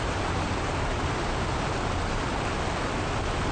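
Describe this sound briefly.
River water rushing steadily over the shallow riverbed of the Kamo River, an even, unbroken wash of noise.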